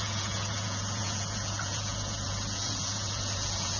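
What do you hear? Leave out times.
Doosan mini excavator's diesel engine running steadily with its hydraulic flail mower head spinning as it cuts tall reeds and grass: a constant low hum under a hissing rush that swells several times as the head works into the reeds.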